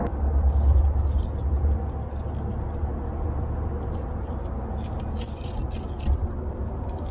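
Metal climbing gear on a harness clinking in a few short clusters, mostly around five to six seconds in, over a steady low rumble.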